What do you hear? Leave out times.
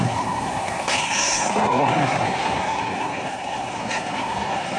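Hino 700 tractor truck's diesel engine running while it maneuvers a loaded container trailer at low speed.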